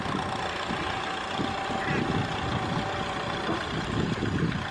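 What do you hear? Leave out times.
Farm tractor's diesel engine running steadily while the tractor works in deep mud.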